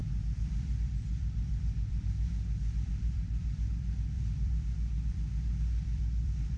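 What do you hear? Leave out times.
Steady low rumble of a ferry under way, its engines running.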